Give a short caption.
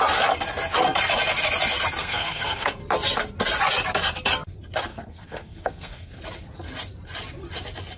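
Rusty, flaking painted steel of old water-pump parts scraped by hand with a wooden block in quick, rough strokes.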